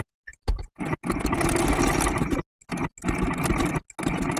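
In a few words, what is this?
sewing machine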